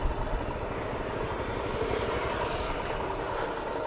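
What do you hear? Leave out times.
Royal Enfield Himalayan motorcycle's single-cylinder engine running steadily at low speed in slow traffic, with road and wind noise on the bike-mounted microphone.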